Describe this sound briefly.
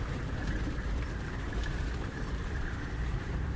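Four-wheel-drive vehicle's engine running at low speed over a rough, rocky off-road track, heard from inside the cabin as a steady low rumble, with scattered knocks and rattles from the body jolting over rocks.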